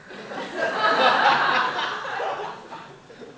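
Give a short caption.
Audience laughing.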